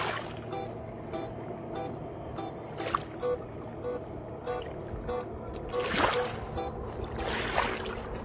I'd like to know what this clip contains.
Soundscapes > Nature
Ambient guitar sound next to Danube River
I recorded this sequence playing guitar next to the river , just 1 meter away